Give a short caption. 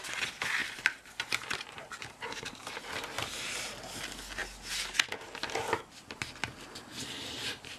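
A bone folder scraping along folds in white cardstock as the score lines are burnished, in irregular rubbing strokes with rustling card and occasional sharp clicks.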